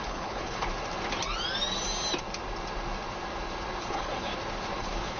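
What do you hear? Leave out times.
Steady, even rushing noise on the flight deck of a Boeing 747-400 taxiing just after landing.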